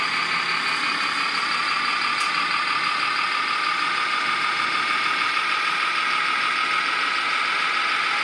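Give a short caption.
Radio-controlled Bruder Liebherr wheel loader running.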